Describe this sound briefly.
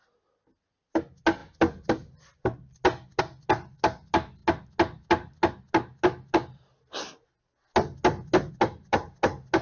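Mallet knocking a plywood cabinet side panel home onto the top and bottom pieces.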